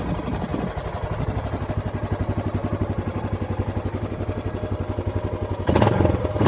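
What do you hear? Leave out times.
Yamaha XT500's single-cylinder four-stroke engine idling steadily with an even pulse.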